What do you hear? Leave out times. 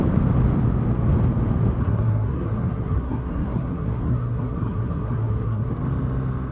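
BMW R1200GS flat-twin motorcycle engine accelerating up through the gears, its pitch rising in several climbs that each drop back at a shift.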